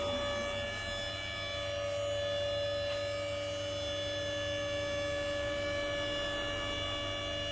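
Car lift's electric motor running with a steady whining hum as it raises the car.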